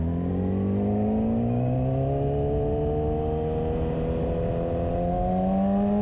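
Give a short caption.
Inline-four sport-bike engine through an Akrapovic exhaust, accelerating hard.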